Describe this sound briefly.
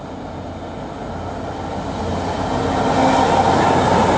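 A Direct Rail Services Class 66 diesel freight locomotive.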